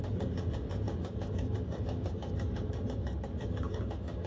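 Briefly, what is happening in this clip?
Steady running noise inside the cab of an ET22 electric freight locomotive under way: a continuous low drone of the machinery and wheels on the rails.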